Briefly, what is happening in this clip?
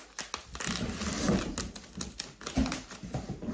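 Cardboard and foam packing being handled and pulled out of a shipping box: irregular rustling and crinkling with scattered knocks.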